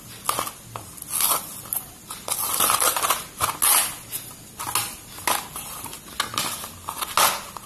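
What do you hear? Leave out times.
A sealed cardboard box of piston rings being peeled and torn open by hand: irregular crackling, crinkling and tearing noises.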